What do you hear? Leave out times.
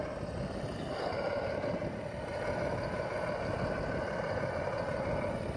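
Horn blasts from an RC construction model's sound module.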